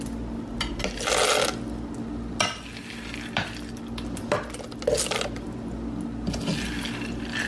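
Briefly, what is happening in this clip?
Wooden spoon scooping and scraping pumpkin seeds, sesame seeds and peanuts across a ceramic plate: short scraping rasps with sharp clicks as the spoon knocks the plate and seeds rattle.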